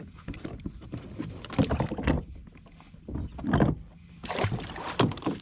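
Irregular water splashing and knocks around a plastic fishing kayak while a hooked redfish is fought, coming in loud clusters about a second apart. The sound cuts off suddenly near the end.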